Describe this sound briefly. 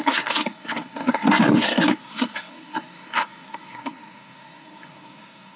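A boxed trading-card box being handled.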